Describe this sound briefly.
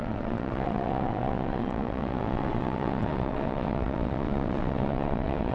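An R160 subway train moving past along the platform, its wheels on the rails making a loud, steady rush with scattered clicks.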